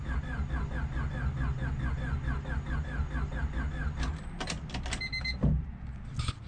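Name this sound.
car starter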